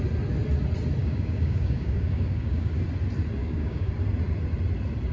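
Norfolk Southern coal train's hopper cars rolling past, a steady low rumble of steel wheels on rail.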